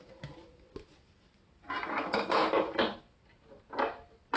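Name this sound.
plastic cover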